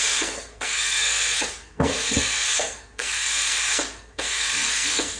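Breville Oracle BES980 steam wand auto-purging after being pushed down: five bursts of hissing steam, each just under a second long, with short gaps between them. A sharp click about one and a half seconds in.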